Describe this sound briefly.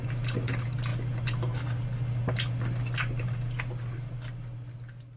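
Water dripping and ticking into a bathroom sink over a steady low hum.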